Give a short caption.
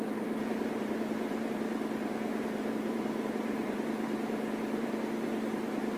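A steady mechanical hum with one constant low tone and its overtones, unchanging throughout, like a small electric motor running.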